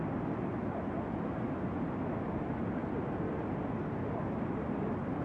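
Niagara Falls' falling water making a steady, deep, even rush with no breaks.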